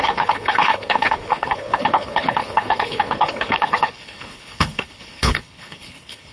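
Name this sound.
clopping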